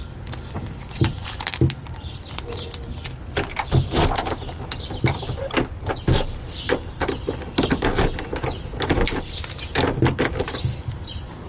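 Keys jingling on a key ring and clicking in a door's locks as it is locked: an irregular run of sharp metallic clicks and rattles.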